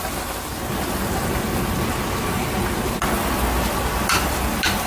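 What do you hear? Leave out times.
A pot of pork ribs at a full rolling boil, a steady bubbling hiss.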